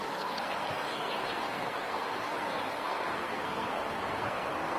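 Steady outdoor background hiss with faint, distant birds chirping now and then.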